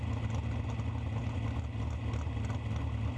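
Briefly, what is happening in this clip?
Dragster engine idling steadily at the starting line.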